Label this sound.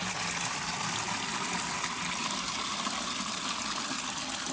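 water pouring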